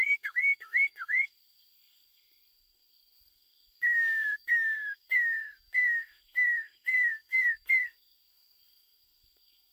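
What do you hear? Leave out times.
A songbird singing bouts of clear, repeated whistled notes.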